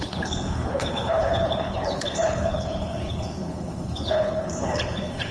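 Fishing reel being cranked in short spurts, its gears whirring briefly several times, with a couple of sharp clicks: a hooked fish being reeled in.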